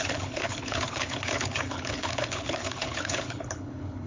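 Wire balloon whisk beating a thick batter in a stainless steel bowl, its wires clattering rapidly against the metal sides in a fast run of clicks; the whisking stops about three and a half seconds in.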